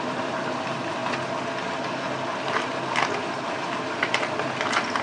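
Onion, tomato and spice masala paste frying in oil in a kadai: a steady sizzle with a few sharp pops as the thick paste spits, more of them in the second half.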